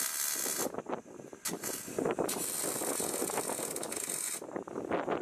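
Welding arc crackling and hissing while tack-welding the joints of aluminium pontoon tubes, in a few runs with short breaks between them.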